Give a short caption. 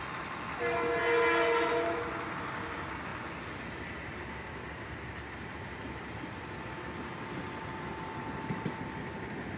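Steady rumble of idling engines and street traffic, with two blasts of a horn sounding several pitches at once: a short blast.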